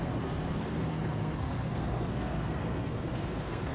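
Steady roadside traffic noise from vehicles passing close by, with a low engine hum underneath.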